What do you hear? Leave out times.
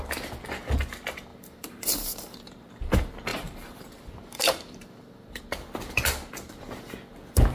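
Small bottles, jars and other handbag items being packed back into a leather handbag and set down on a wooden table: irregular clicks, knocks and clatter, a few of them sharp and loud.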